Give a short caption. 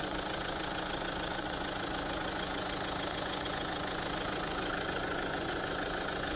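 A 2008 Daewoo Winstorm's VCDi 16-valve diesel engine idling steadily with a diesel knock, heard close up in the open engine bay.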